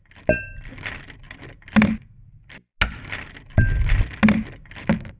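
Metal hand tools dropping and clattering one after another: about seven sharp hits, two of them with a brief metallic ring.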